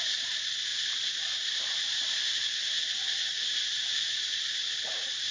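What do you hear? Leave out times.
A steady, high-pitched insect chorus, droning without a break.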